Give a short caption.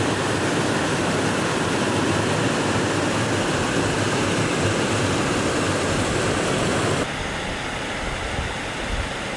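Water rushing over a rocky cascade: a steady, even hiss that starts abruptly just after the opening silence.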